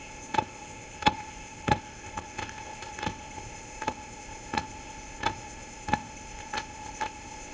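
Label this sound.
footsteps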